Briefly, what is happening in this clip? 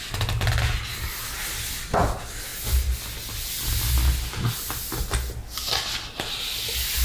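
Thick pages of a large hardcover coffee-table book being turned and smoothed by hand: paper rustling and swishing in uneven swells, with a few sharp clicks as pages are handled.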